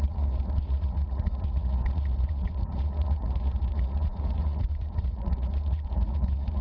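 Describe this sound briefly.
Wind buffeting a camera microphone on a road bicycle riding at speed: a loud, steady low rumble that flutters constantly, with a few faint ticks.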